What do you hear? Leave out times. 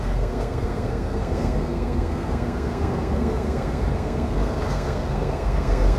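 Basement heating boiler running.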